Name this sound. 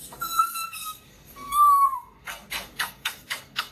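dog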